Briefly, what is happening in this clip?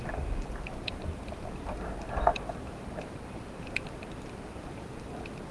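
Underwater ambience picked up by the diver's camera: scattered sharp clicks and crackles.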